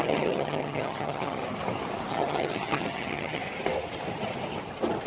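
Wooden runners of a wicker basket toboggan sliding fast down a wet asphalt lane, a steady rushing scrape, with the drivers' shoes scuffing the road alongside.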